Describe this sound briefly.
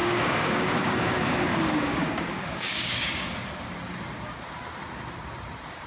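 Fire engine's diesel engine revving as it pulls away.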